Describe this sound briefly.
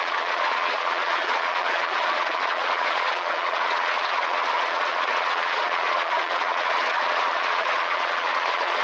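Small rocky stream running over stones: a steady, even rush and splash of flowing water.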